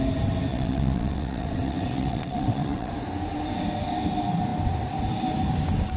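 Southeastern Highspeed Class 395 electric multiple unit pulling away along the platform: a steady electric whine from its traction equipment over the rumble of the wheels on the rails.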